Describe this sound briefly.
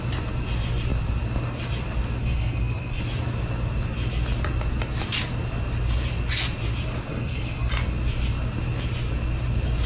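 Crickets chirping steadily over a low hum.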